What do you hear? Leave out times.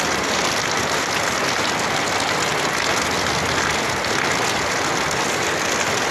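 Heavy rain from a storm falling steadily: a dense, even hiss with scattered sharper ticks of drops striking nearby surfaces.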